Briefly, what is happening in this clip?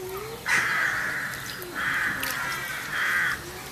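A bird calling over and over.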